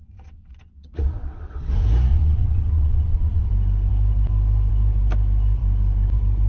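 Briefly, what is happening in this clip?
Clicks and metal latch knocks from the 1968 Mustang fastback's hood pins and fittings.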